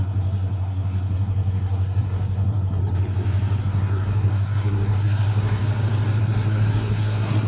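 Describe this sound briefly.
Indian Railways diesel locomotive hauling passenger coaches past: a steady low engine throb over the rumble of wheels on the track.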